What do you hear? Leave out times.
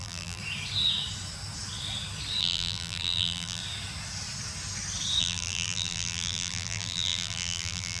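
Many short, high chirping calls, scattered throughout, over a steady low rumble.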